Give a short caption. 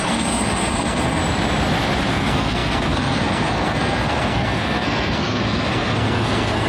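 BNSF intermodal train's flatcars, loaded with highway trailers, rolling steadily past: a continuous rumble and rattle of steel wheels on rail.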